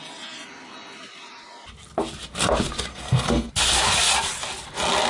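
A recessed SUP handle being pressed and rubbed into its freshly routed pocket in the foam board, scraping against the foam in a few hard strokes and longer rubs starting a little over one and a half seconds in. Before that only a faint fading hum.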